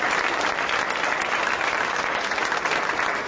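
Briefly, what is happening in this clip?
Audience applauding.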